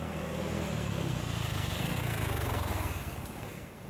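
A motor vehicle passing by: its engine grows louder to a peak a little over two seconds in, then fades away.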